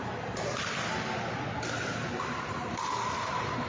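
Sharp pops of pickleball paddles striking the hard plastic ball, three hits about a second apart with the last the loudest, echoing in a large sports hall over a steady background of hall noise.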